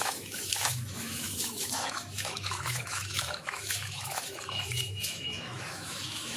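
Hands crumbling dry sand-cement chunks into water and then squishing the wet slurry: gritty crackling and wet squelching, with a low pulse every half second or so as the hands press into the mix.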